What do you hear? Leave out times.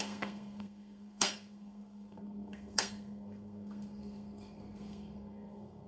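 A metal spoon knocking against a cooking pot and plate while food is dished up: a few sharp clinks.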